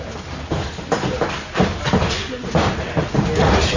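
Boxing sparring in a ring: several separate thuds of gloved punches landing and feet stepping on the canvas, over a low rumble.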